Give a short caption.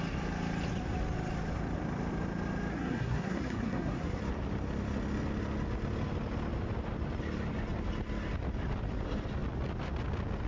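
Go-kart engine running hard, heard onboard, its pitch rising and falling as the kart accelerates down the straights and slows for the corners, under a steady rush of noise.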